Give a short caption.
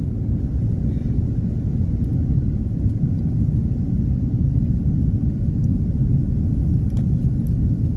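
Cabin noise inside an Airbus A330neo climbing after takeoff: a loud, steady low rumble of its Rolls-Royce Trent 7000 engines and rushing air.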